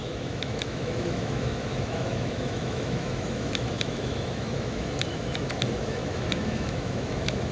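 Steady low background rumble with a few faint clicks scattered through it.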